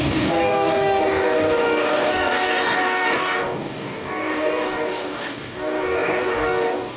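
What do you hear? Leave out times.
Norfolk Southern diesel freight locomotive's multi-note air horn sounding a string of long and short blasts as the train approaches, with a deep engine rumble as the locomotives pass.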